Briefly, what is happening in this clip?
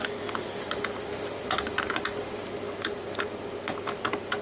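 Screwdriver turning the small screws of a plastic alarm-sensor terminal block, giving a string of short, sharp, irregular clicks as the screws are screwed down. A faint steady hum lies underneath.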